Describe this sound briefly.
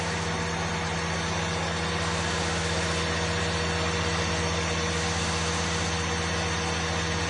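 Four-spindle gun drilling machine running.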